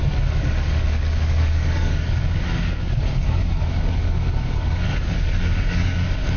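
Steady low drone of a vehicle's engine and road noise heard from inside the cabin while driving downhill on a wet road.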